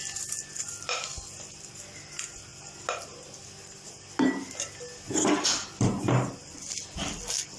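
Silicone spatula scraping and knocking against glass as thick nut-and-coconut batter is scraped from a glass mixing bowl into a glass baking dish: a few sharp clicks in the first three seconds, then a run of louder scrapes and knocks from about four and a half seconds in.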